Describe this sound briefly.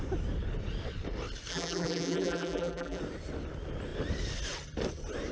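Arrma Talion 6S RC truggy's brushless motor whining up and down in pitch as it is throttled on and off across loose dirt, over a low rumble and gritty tyre noise.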